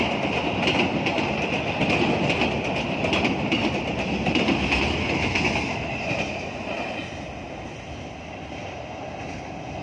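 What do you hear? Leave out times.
A Vietnam Railways passenger train passes close by: wheels clattering on the rails, a steady rumble and a high, steady whine.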